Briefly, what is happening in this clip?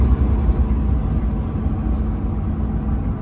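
Semi-truck engine and road rumble heard from inside the cab while cruising on the highway.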